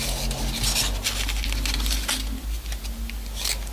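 Folded paper origami modules rustling and rubbing as fingers slide a triangular piece into place between others, with a few short crisp ticks of paper edges.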